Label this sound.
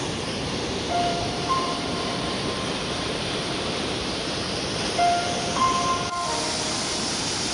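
waterfall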